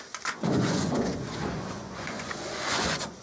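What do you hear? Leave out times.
Wild Asian elephant climbing down out of a transport truck's wooden crate.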